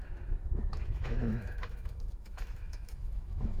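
Footsteps on a paved yard, a few scattered clicks, over a steady low rumble of wind and handling on the microphone, with one brief hesitant 'um' spoken.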